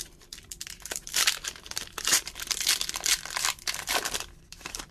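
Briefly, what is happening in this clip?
Foil wrapper of a Pokémon TCG Silver Tempest booster pack being torn open and crinkled by hand.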